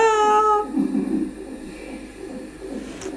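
A single high-pitched vocal cry that slides up and is held for under a second, followed by faint low murmuring.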